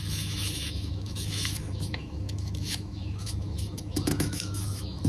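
A sheet of paper being folded and creased by hand on a tabletop: soft rustling and light crinkling, a little louder about three and a half and four and a half seconds in, over a steady low hum.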